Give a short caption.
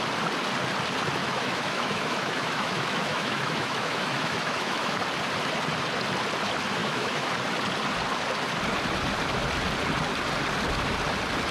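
Rocky mountain creek running over stones: a steady rush of water.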